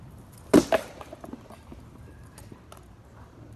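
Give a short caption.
Rattan sword blows striking shields and armour during SCA armoured sparring.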